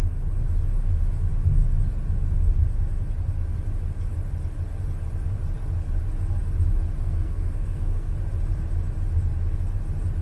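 Steady low rumble of a car driving slowly: engine and road noise heard from the vehicle.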